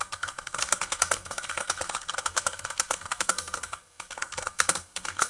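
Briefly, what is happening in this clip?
Fast typing on an Emarth EM-601 rubber-dome-over-membrane keyboard: a continuous patter of key presses, each bottoming out.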